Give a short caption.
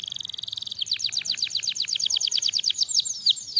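Domestic canary singing.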